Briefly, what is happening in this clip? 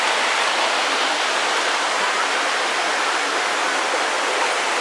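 River water rushing steadily over rocks: an even, unbroken hiss of flowing water.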